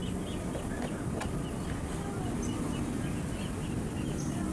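A few small sharp clicks and taps of the blender's metal switch parts being handled and fitted back together, the clearest about one and a half seconds in and near the end. Faint repeated chirping runs steadily in the background.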